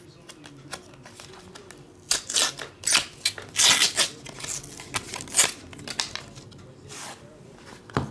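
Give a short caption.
Plastic wrap being torn and crinkled off a sealed Panini Spectra trading-card box, with cardboard rustling as the inner box is opened and the cards slid out.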